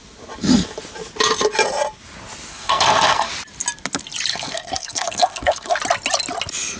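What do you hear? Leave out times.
Aluminium camping cookware clinking and clattering as a pot is handled, filled with a short pour of water and set with its lid onto an alcohol-burner stand.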